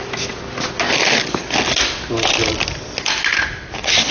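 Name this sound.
cardboard box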